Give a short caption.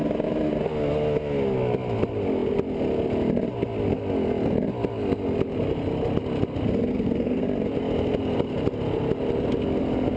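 Dirt bike engine running under the rider as it rides a rough dirt trail, its pitch rising and falling again and again with the throttle.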